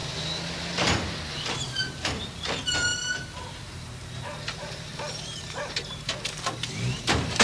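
Army armoured vehicles running with a steady low engine drone, under a string of knocks and clanks of doors and kit as soldiers climb out at the rear. A brief high squeak about two and a half seconds in, and a louder bang or scrape near the end.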